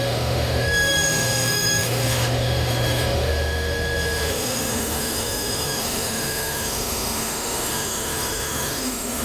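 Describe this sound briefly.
Table saw running with a steady motor hum while small pieces of maple are crosscut on a sled.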